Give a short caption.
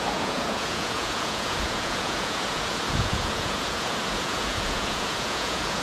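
Steady rush of a mountain stream and small waterfall pouring over rocks.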